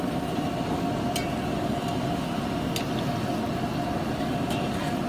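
Steady roar of open-flame burners under a row of large woks of frying chicken, with a few sharp clinks of a metal ladle striking a wok.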